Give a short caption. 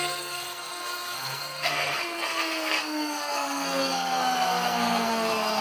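CNC router cutting the inside of a padauk end-grain ring: a steady spindle whir with the stepper motors' whine on top.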